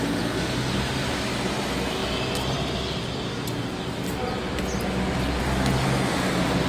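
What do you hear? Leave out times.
Street traffic: engines of passing cars and trucks running.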